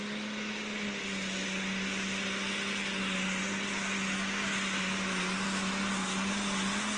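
Modified pulling tractor's diesel engine running flat out under full load as it drags the weight-transfer sled, a loud steady high-revving note over heavy hiss.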